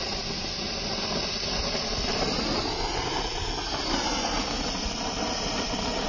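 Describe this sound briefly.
Hand-held Diwali 'pencil' firework burning with a steady hiss as it throws a jet of sparks.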